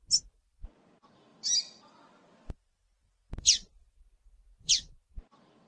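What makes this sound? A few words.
seedeater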